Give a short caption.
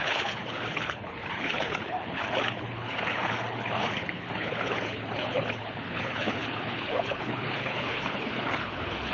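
Footsteps wading through shallow floodwater, splashing at an even walking pace, over a low steady hum.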